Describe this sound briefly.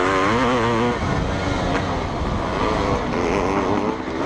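Honda CR500 two-stroke single-cylinder engine ridden hard on a motocross track, its revs climbing and dropping over and over as it accelerates, shifts and rolls off for turns, heard from a camera mounted on the bike.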